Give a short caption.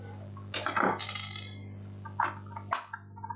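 Screwdriver clicking and scraping as small screws are backed out of the plastic battery-compartment cover on the back of a portable radio speaker. The sound is a series of small clicks and taps.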